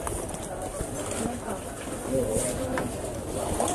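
Indistinct voices of people talking nearby, with a few short clicks and knocks.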